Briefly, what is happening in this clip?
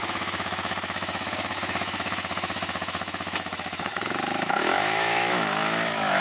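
Honda TRX400EX sport quad's four-stroke single-cylinder engine running steadily.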